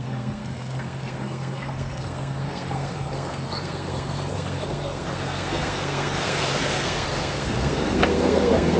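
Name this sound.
boat engine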